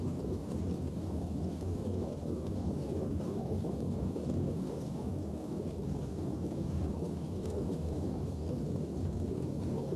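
Underwater ambient sound: a steady low rumble of moving water with faint scattered clicks.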